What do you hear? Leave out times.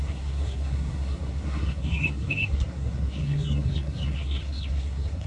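Chickens clucking and peeping, with many short high chirps coming in quick runs, over a steady low rumble.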